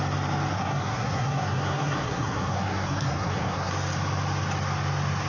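Diesel engine of a Vögele Super 1400 asphalt paver running steadily with a deep, even drone while the machine lays asphalt.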